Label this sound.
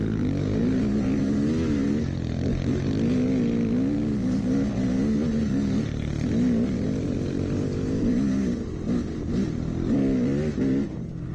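dirt bike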